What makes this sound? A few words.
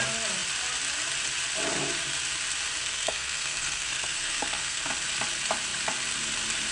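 stir-frying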